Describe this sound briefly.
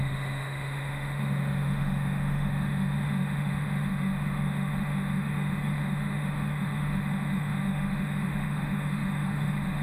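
BMW K1200R Sport's inline-four engine running under way at road speed, over steady wind and road noise.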